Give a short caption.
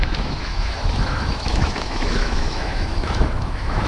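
Wind rushing over the microphone and tyres rolling over a dry dirt trail as a Yeti SB150 full-suspension mountain bike descends at speed.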